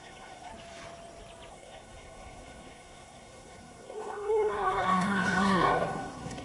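An Asian elephant trumpeting: one loud call about two seconds long, starting a little past three and a half seconds in, that rises briefly, holds its pitch, then slides down into a lower, fading note.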